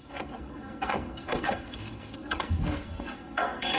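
Scattered light metal clinks and rubbing as a loosened long steel caliper retaining bolt and a cordless impact ratchet are handled and drawn away from the brake caliper, a few separate knocks spread through, with a slightly longer rustle near the end.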